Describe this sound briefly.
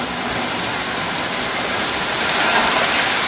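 Toy electric train running around its metal track.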